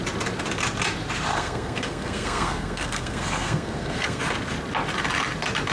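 Scissors cutting pattern paper: faint, irregular snips and clicks of the blades, with the paper rustling as it is turned.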